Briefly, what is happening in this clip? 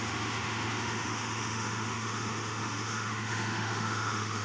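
Kubota SR55 combine harvester running steadily under load while harvesting rice: a continuous engine drone mixed with the rushing noise of its cutting and threshing machinery.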